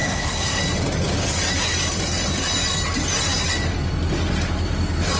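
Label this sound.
passenger train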